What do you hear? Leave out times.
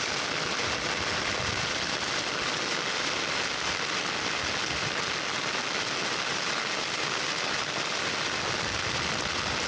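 Heavy rain falling steadily, a dense even hiss.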